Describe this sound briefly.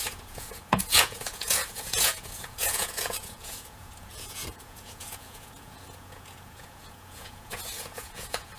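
Paper being torn and handled by hand: irregular short rips and crackly rustles, on and off.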